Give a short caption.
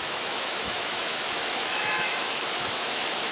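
Steady, even hiss of outdoor background noise with no clatter.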